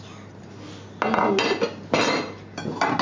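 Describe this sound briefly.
A spoon stirring a thick, creamy cranberry and whipped-topping mixture and scraping against the sides of a bowl: a couple of separate scrapes.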